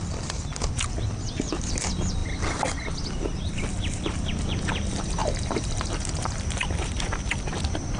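Close-up chewing of raw young jengkol leaf shoots, with irregular crisp clicks and crunches of the mouth, over a steady high insect drone and short chirps in the background.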